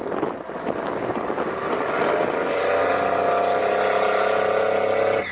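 8.3-litre Cummins turbo diesel of a 5-ton military truck running hard under heavy load while rolling coal. Its steady note builds and grows louder from about one and a half seconds in, then stops suddenly near the end.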